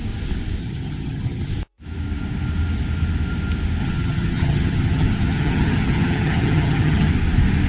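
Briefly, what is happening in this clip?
Steady outdoor city-street ambience with a low rumble underneath.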